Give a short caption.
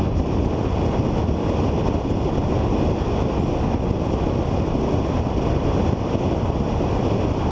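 Car driving at track speed, heard mostly as a steady, loud rush of wind on an exterior-mounted camera microphone with road and engine noise underneath.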